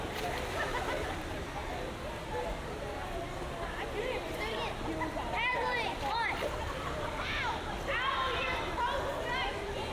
Soundscapes > Urban
Kids playing in a pool at a beachside condo in Southern Alabama. Summer, midday. Splashing